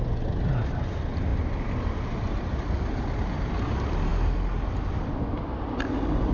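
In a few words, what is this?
bicycle ride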